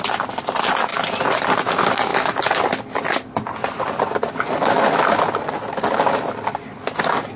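Plastic pouch of dried cranberries crinkling and crackling as it is opened and tipped to pour the berries out, in irregular bursts that die down near the end.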